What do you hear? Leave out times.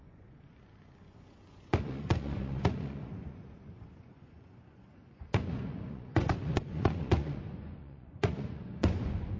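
Aerial firework shells bursting overhead. Each bang is sharp and trails off in a low, rolling echo.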